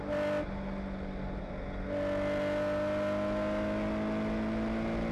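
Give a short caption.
Air-cooled flat-six engine of a Spec911 Porsche 911 race car, heard from inside the cockpit, rising in pitch under hard acceleration and dropping back at each gear change.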